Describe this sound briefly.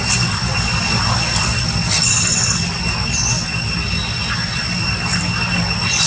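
Steady, high-pitched insect drone that runs on without a break, over a low background rumble. A few short high chirps and brief rustles break in now and then.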